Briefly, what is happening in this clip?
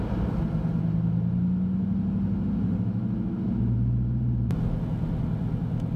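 Vehicle engine idling steadily with a low hum and rumble.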